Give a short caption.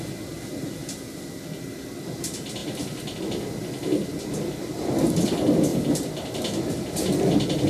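Norwegian State Railways Class 74 electric multiple unit heard from inside the carriage while running along the track.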